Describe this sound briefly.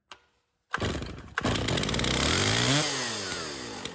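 Stihl MS 650 two-stroke chainsaw being pull-started.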